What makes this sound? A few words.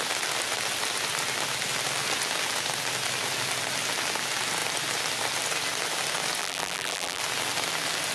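ambient noise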